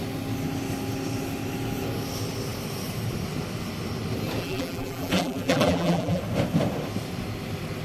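Diesel engine of a Sumitomo SH350 hydraulic excavator running steadily. A little past the middle comes a short burst of clattering crashes as a bucketload of rock drops into a steel dump-truck bed.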